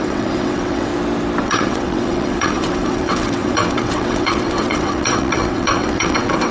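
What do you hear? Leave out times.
Table lead screw of a Burke #4 horizontal milling machine being turned by hand out of its nut, giving many small irregular metallic clicks and scrapes over a steady low hum.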